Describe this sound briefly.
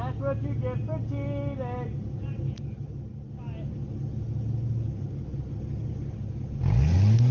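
Off-road 4x4 engines revving hard under load across several short clips, with people's voices shouting over the first one.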